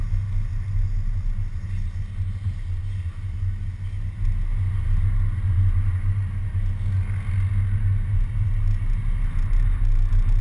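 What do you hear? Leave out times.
Steady low rumble of wind buffeting a camera mounted outside on the front of a moving bus, mixed with road and traffic noise.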